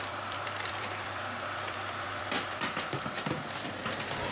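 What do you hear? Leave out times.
Oven running with a steady hum and an even hiss, with a few sharp clicks and knocks.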